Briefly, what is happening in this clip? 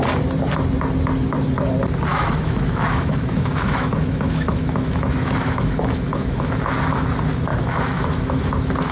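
Hard sugar drops (batashe) being scraped off a floor with a plastic scraper and swept into a pile, giving a run of irregular light clicks and rattles as the crisp drops knock together and scrape along the surface. A steady low hum runs underneath.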